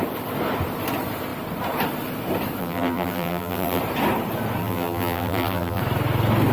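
Motorcycle engine running close by from about four and a half seconds in, a low steady hum that is loudest near the end, over a noisy background with scattered knocks.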